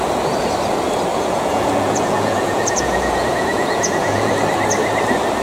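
Steady rush of river water flowing, with a faint high trill and a few small chirps behind it.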